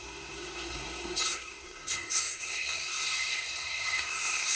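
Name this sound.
power tool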